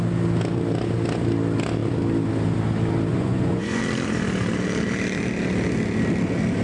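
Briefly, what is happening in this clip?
ATV engine running hard at a steady pitch as the quad ploughs through a deep water hole.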